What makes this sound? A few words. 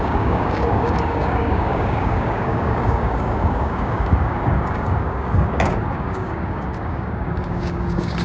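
wooden box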